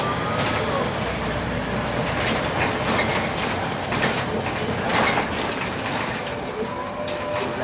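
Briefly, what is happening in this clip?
Cabin noise of a moving Volvo 7000 low-floor city bus: a steady rumble of engine and road noise with knocks and rattles from the body and fittings, and a whine that slides up and down in pitch as the bus changes speed.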